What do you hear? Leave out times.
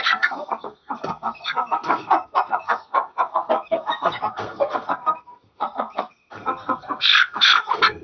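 Young Aseel chicken clucking steadily, with several short, louder sharp calls.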